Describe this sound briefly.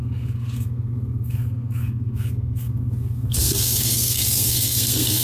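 Double-edge safety razor scraping through lathered stubble in many short strokes, over a steady low hum.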